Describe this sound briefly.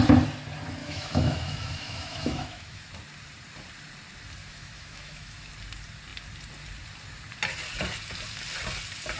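Food stir-frying in oil in a wok: sizzling.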